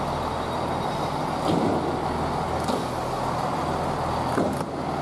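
Chiltern Railways Class 165 diesel multiple unit's underfloor diesel engines idling at the platform, a steady low drone, with a couple of faint knocks about one and a half and two and a half seconds in.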